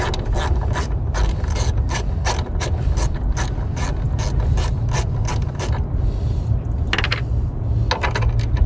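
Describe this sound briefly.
Hand ratchet clicking in rapid runs as screws are backed out.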